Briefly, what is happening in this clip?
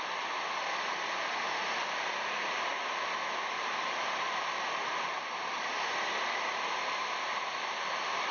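Steady, loud roar of several 6.5 hp rental kart engines racing around an indoor kart hall, blurred together by the hall's echo so that no single engine stands out.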